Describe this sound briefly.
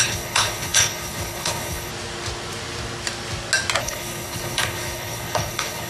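Metal spoon stirring a thick wheat-flour batter in a glass bowl, clinking against the glass in irregular taps.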